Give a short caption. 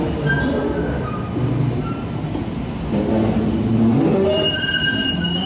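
MBTA Green Line light-rail train pulling out of the platform, its wheels squealing again and again in short high-pitched squeals over the rumble of the cars.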